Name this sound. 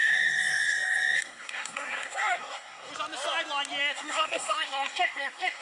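whistle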